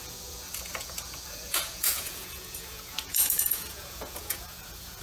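Sharp plastic clicks and small knocks from hands working the accumulator's electrical wire connector loose under a car: two single clicks about one and a half seconds in, then a quick run of clicks about a second later.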